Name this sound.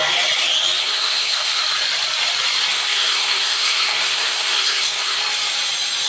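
angle grinder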